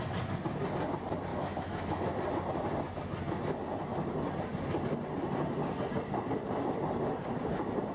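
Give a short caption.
WDG3A diesel locomotive with an ALCO 16-cylinder engine passing at speed with a passenger train.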